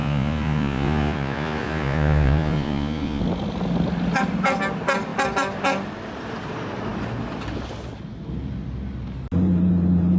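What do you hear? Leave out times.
Heavy diesel truck engine running steadily, heard from inside the cab.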